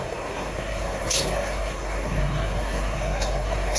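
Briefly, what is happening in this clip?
Rosy-faced lovebirds giving short, sharp, high-pitched squeaky chirps.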